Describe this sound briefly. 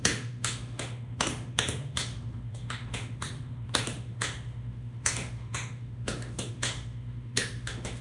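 Tap dancing.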